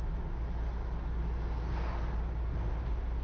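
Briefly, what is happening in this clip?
Volkswagen T5 van with the 2.0 TDI four-cylinder diesel (84 hp) being driven, heard from inside the cab: a steady low engine and road rumble, with a few brief knocks scattered through.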